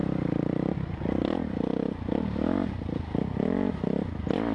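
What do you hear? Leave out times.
Off-road dirt bike engine under the rider, its pitch rising and falling again and again as the throttle is opened and closed along a rough dirt trail.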